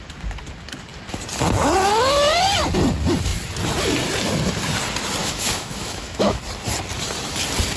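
Tent door zipper pulled open about one and a half seconds in, a quick rising whir lasting about a second, followed by softer fabric rustling and a light click.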